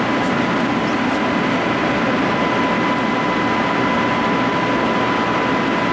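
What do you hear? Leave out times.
Steady, loud fan noise, like air-moving blowers in a large hall, with a constant high-pitched whine running through it. A couple of faint ticks sit on top of it.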